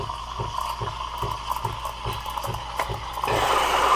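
Breville Barista Pro steam wand steaming milk in a glass pitcher, its tip submerged to spin the milk in a whirlpool: a steady hiss with a fast, regular pulsing under it, turning louder and brighter shortly before the end.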